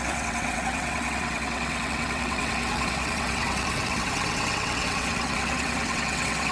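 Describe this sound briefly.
Vintage crawler bulldozer engine running steadily under load as the machine pushes earth with its blade.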